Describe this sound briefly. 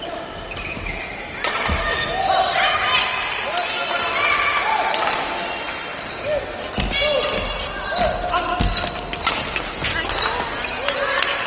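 Badminton play in an indoor hall: rackets hitting the shuttlecock in sharp cracks and court shoes squeaking on the floor, over voices in the hall.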